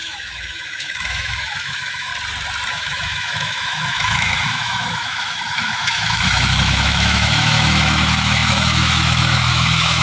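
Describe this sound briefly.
Massey Ferguson MF240 tractor's three-cylinder diesel engine running under load while pulling a disc plough through the soil.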